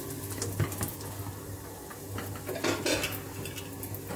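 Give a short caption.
Aluminium pressure cooker lid.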